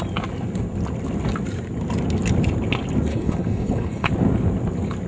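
Wind rumbling on the microphone over water lapping against a kayak's side, with a few small ticks and splashes as a dorado is held in the river and let go.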